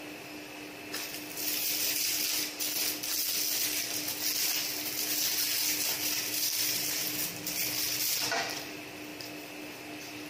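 Crinkling plastic film as individually wrapped crab sticks are handled and unwrapped by hand: a run of crackly rustles starting about a second in and stopping with a sharp click about eight and a half seconds in.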